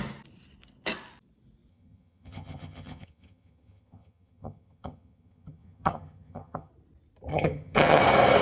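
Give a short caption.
A run of cooking sounds in a pan: long stretches of hissing from liquid poured in and bubbling and sizzling in a hot frying pan, with the sauce simmering.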